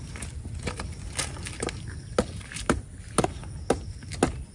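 Small dry sticks being chopped with a broad-bladed knife: sharp wooden knocks, a few faint ones at first, then louder and evenly spaced about two a second from about halfway in.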